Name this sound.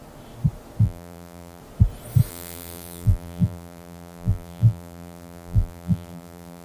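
heartbeat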